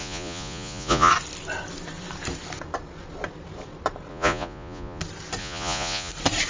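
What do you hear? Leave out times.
Appalams (papads) deep-frying in hot oil.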